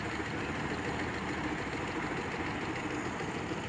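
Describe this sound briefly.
Engine running steadily, driving a circular sawmill with its large blade spinning.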